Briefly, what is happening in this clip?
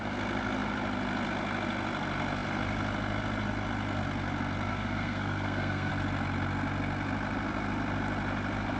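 Caterpillar D3K2 crawler dozer's diesel engine running steadily as it pushes dirt.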